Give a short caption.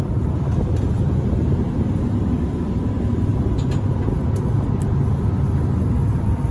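Fishing boat's engines running steadily under way, a loud, even low drone.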